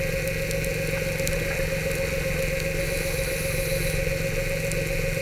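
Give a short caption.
Electric motor of an underwater scooter (diver propulsion vehicle) running at a steady pitch, heard underwater, with a few faint clicks.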